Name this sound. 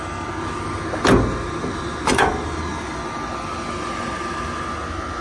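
compartment door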